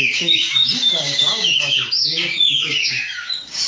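Chopi blackbirds (pássaro-preto) calling in a rapid, continuous string of sliding high notes while the aggressive male chases the female.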